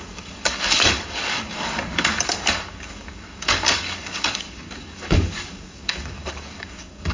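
Plastic panels of a stackable cube organiser, edged in metal wire frames, clattering and tapping against each other as they are handled and lifted off a stack: a string of sharp clicks and knocks, the loudest about half a second in.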